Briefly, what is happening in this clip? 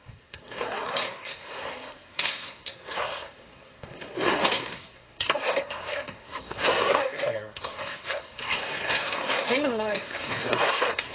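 A metal spoon stirs and scrapes diced onions, bell peppers and garlic around a cast-iron pot in irregular strokes, over a steady sizzle as the vegetables sauté.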